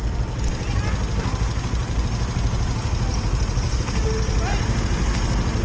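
Motorcycle engine idling with a steady low rumble, with faint voices in the background.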